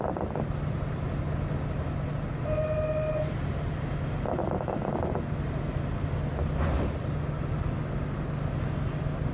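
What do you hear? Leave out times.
Diesel railcar idling at a station.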